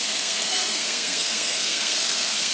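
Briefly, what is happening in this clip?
Paddle mixer running, its paddles on a horizontal shaft churning powder in a steel trough: a steady hissing rush with a faint high whine and a few light knocks.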